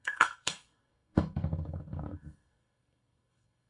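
Handling noise from a makeup pump bottle and hands: three or four sharp clicks and taps in the first second, then about a second of low rubbing or rumbling.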